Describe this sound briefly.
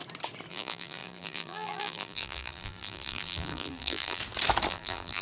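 Hard plastic toy capsule clicking and creaking in a child's hands as fingers pry at its seam.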